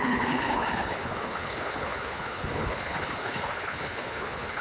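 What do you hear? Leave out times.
Amtrak Northeast Regional train passing at speed behind an ACS-64 electric locomotive.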